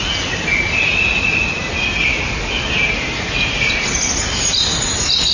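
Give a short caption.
Songbirds singing.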